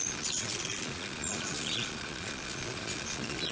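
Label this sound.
hummingbird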